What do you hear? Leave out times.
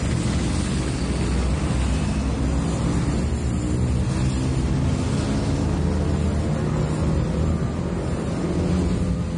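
Diesel-hauled express passenger train approaching and passing close by. The locomotive's engine rumbles.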